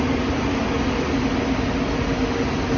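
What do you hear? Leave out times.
Steady mechanical drone from an automatic car wash tunnel's equipment: a continuous hum with a low steady tone underneath, hardly changing.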